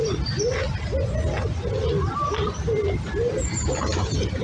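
An animal repeating a short, low, arched call about two or three times a second without a break. There are a few faint high bird chirps over a steady low rumble.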